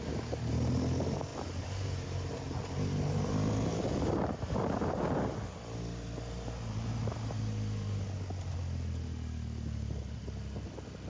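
Motorcycle engine running steadily as the bike is ridden along, with a short rushing burst of noise about four seconds in.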